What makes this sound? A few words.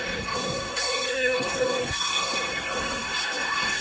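locomotive bell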